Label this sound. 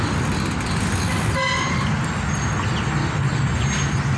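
duckling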